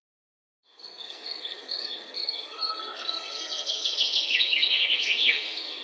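Birds chirping and twittering over a light steady background hiss: many quick high calls and short falling trills that start about half a second in and grow busier.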